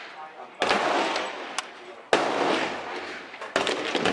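Gunshots at an outdoor range: three loud shots about a second and a half apart, each trailing off in a long echo, with fainter, sharper cracks between and after them.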